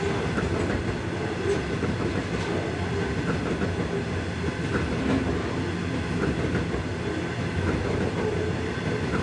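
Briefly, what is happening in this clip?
Coal hopper wagons of a long freight train rolling past close by: a steady rumble of steel wheels on the rails, with occasional clicks.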